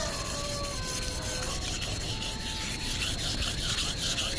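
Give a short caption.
A knife blade is stroked back and forth on a wet natural sharpening stone.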